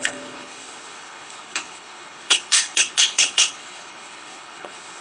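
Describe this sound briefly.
A metal ratchet striking a new steel dust cap to drive it onto a VW Mk2 GTI rear wheel hub, where one side won't seat.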